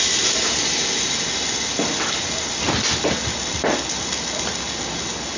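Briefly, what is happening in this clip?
Grouper steaks sizzling on the hot grate of an indoor smokeless grill as they are turned over.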